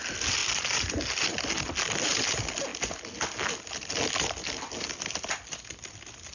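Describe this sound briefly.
Plastic packaging crinkling and rustling as it is handled and unwrapped, with scattered clicks and a few knocks.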